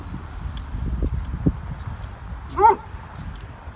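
Treeing Walker Coonhound barking at a rabbit: one short, pitched bark near the end. Before it come soft low thumps and rustling.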